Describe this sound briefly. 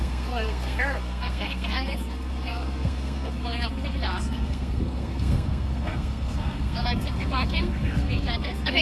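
Small motorboat's engine running steadily underway.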